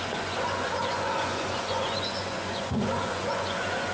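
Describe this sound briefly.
Birds calling.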